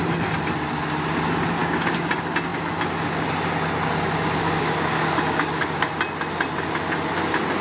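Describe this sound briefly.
Diesel engine of heavy earthmoving machinery running steadily at work, its pitch wavering up and down a little, with stretches of rapid clattering.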